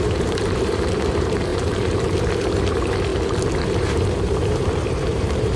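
Spicy stingray stir-fry sauce bubbling and sizzling in a wok, over a steady low rush, with scattered small pops and clicks.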